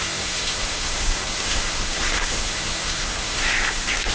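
Steady hiss and low hum of the recording microphone's background noise, with a few faint ticks.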